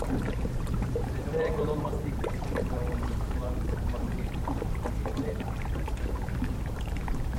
Asker, Norway, on a bridge